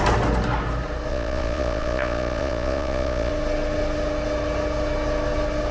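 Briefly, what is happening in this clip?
Compression testing machine running with a steady two-tone hum.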